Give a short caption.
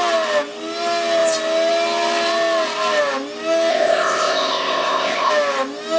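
Router in a router table cutting the teeth of a wooden gear as the blank is steered along a template.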